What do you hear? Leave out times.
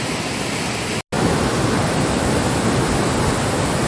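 Waterfall and the stream below it rushing steadily over rocks.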